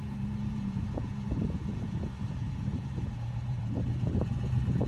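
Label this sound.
car engine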